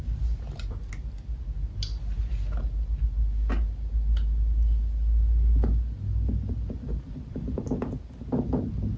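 Palette knife dabbing and spreading thick black acrylic paint on a textured canvas: faint scattered clicks and light scrapes, coming more often near the end, over a low rumble that is strongest in the middle.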